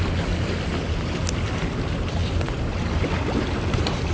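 Small waves washing steadily against the rocks of a sea jetty, with a few faint clicks.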